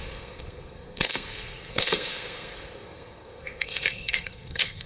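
Suppressed 9mm Glock 19 pistol shots through a SilencerCo Octane 45HD run wet with ultrasound gel in its first baffles: two sharp shots about a second apart, each with a short echo. Near the end come three quieter, sharper cracks.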